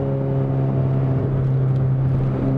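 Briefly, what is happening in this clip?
Honda B18C1 four-cylinder engine with a 4-2-1 header and a 2-inch straight-pipe exhaust with no catalytic converter, droning steadily under way, heard from inside the car's cabin. The pitch rises and dips a little with small throttle changes.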